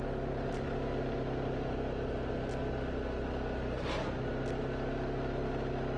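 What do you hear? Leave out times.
Tracker Off Road 700 ATV engine running at a steady speed along a dirt trail, with one brief knock late on.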